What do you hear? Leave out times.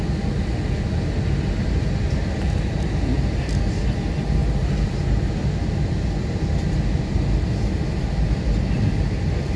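Airbus A321 cabin noise while taxiing: a steady low rumble from the jet engines at taxi power, with a faint steady whine over it.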